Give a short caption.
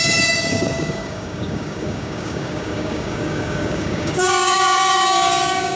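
A 3ES5K "Ermak" three-section electric freight locomotive sounds two horn blasts as it approaches.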